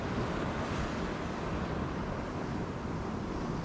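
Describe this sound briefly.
Ocean surf washing and breaking against coastal rocks, a continuous rushing with brief swells, with wind buffeting the microphone.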